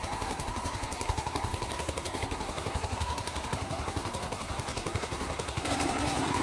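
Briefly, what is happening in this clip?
Single-cylinder diesel pump-set engine (an 8 hp Bharat) running steadily with its rapid, even thumping exhaust beats, over the rush of water pouring from the pump's outlet pipe into the field channels.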